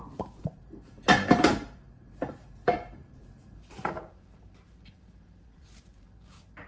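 Kitchen clatter: dishes and utensils knocking together while a sauce is being made, with the loudest clatter about one and a half seconds in and a few single knocks after.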